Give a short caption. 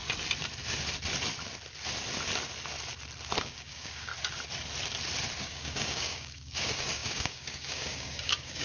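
Thin plastic shopping bag rustling and crinkling as it is handled and sunglasses with their hang-tags are pulled out, with a few brief pauses.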